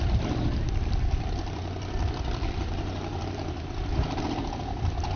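Formula Offroad hill-climb buggy's engine running steadily at low revs, with small rises and falls in pitch, as the car creeps over the edge of a steep dirt bank.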